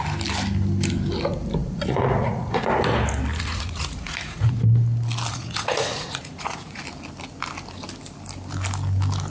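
Plastic packaging and a cardboard box being handled: a box slid open, then a clear plastic bag crinkling and rustling in the hands, with scattered light clicks and taps.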